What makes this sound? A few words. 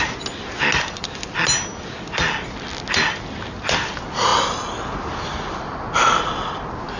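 axe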